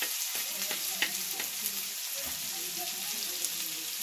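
Grated ginger and garlic sizzling in hot mustard oil in an iron kadhai, stirred with a steel spatula that scrapes and clicks against the pan now and then.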